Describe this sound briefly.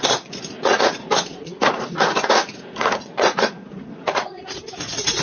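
Metal cutlery clinking and rattling as handfuls are lifted from a dishwasher's cutlery tray and dropped into a drawer organizer.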